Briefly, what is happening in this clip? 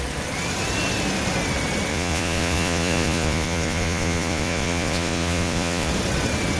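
Truck driving through a parking structure.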